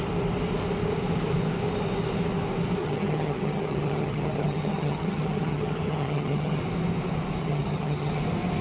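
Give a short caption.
Bombardier Movia C951 metro train running, heard from inside the carriage.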